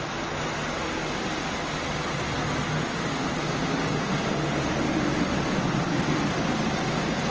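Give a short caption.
Traffic noise of London double-decker buses on a wet road, an even hiss.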